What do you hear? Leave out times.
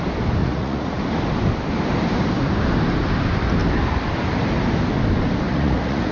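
Ocean surf breaking and washing up over the sand in a steady rush that swells and eases, with wind buffeting the microphone.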